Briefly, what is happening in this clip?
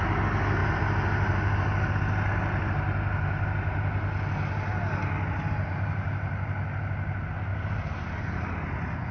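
Pneumatic tyre road roller running steadily while it compacts fresh asphalt, a continuous low engine drone.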